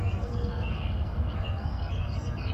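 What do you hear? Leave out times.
A barn swallow twittering: a quick, irregular run of short high chirps over a steady low rumble of wind on the microphone.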